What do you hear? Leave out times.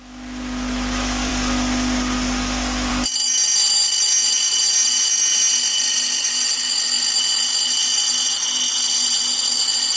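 Bench grinder wheel grinding the steel of an old, rusted and battered axe head, a steady high-pitched grinding whine as the folded-over edge is ground back.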